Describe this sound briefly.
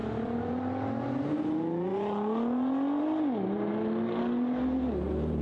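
Heavily modified 1000-plus-horsepower Nissan GT-R R35's twin-turbo V6 accelerating hard and loud.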